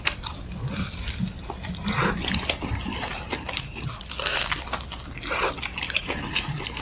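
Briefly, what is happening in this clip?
A person biting into and chewing a large burger in a soft seeded bun: close-miked, irregular wet mouth clicks and smacks.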